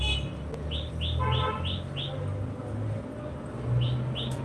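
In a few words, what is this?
bird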